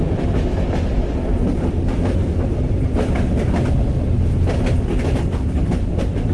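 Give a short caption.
Passenger train running, heard from inside a carriage: a steady low rumble with frequent irregular clicks and knocks from the wheels on the track.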